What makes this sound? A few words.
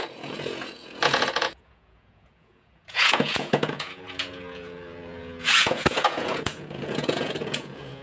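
spinning top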